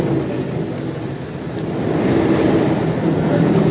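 Strong wind blowing against a high-rise building, heard indoors through shut windows and door: a low, ghost-like 'hoo' sound that swells over the last two seconds. It comes from the wind striking the flat, high up, and the buildings around it.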